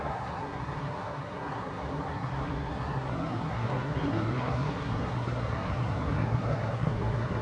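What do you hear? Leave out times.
Police helicopter circling overhead.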